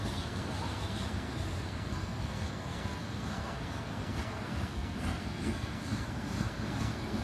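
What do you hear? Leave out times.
Freight train of loaded tank cars and covered hoppers rolling past: a steady rumble of wheels on rail with repeated clicking over the rail joints.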